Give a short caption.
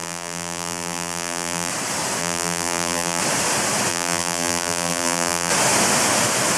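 Waterfall and rocky cascades: water pouring and splashing over rock in a loud, steady rush.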